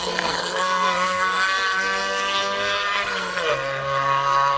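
Rally car's engine running at high revs with a steady note, dropping to a lower steady note about three and a half seconds in.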